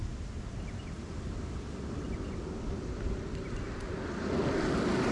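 Skateboard wheels rolling over coarse asphalt, growing steadily louder over the last couple of seconds as the board closes on the camera, over a low wind rumble.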